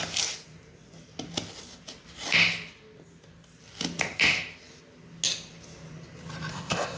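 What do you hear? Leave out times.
Kitchen knife cutting peeled raw potatoes into fry sticks on a wooden cutting board: irregular knocks of the blade going through the potato onto the board, some coming in quick runs of several strokes.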